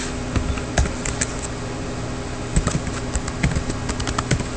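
Typing on a computer keyboard: a run of irregular key clicks as a username and password are entered, with a few louder keystrokes standing out.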